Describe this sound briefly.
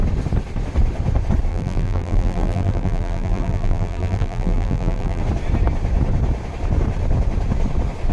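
Express passenger train running on the track: a steady, loud low rumble of the moving coach.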